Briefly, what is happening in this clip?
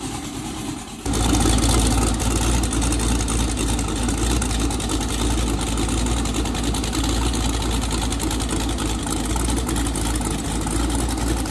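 LS small-block V8 running on its first startup after a head and cam change, with no coolant in it yet.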